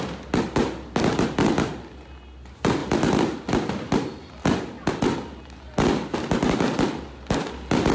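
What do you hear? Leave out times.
Firecrackers going off in rapid crackling runs of sharp bangs, with a few brief lulls.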